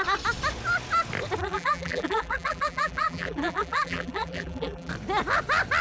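High-pitched giggling laughter: a rapid run of short rising-and-falling 'ha' sounds, several a second.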